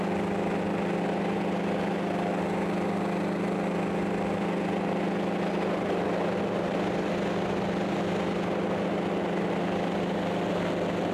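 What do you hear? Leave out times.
Small multirotor camera drone's electric motors and propellers humming, a steady buzz with a strong low tone that holds the same pitch throughout.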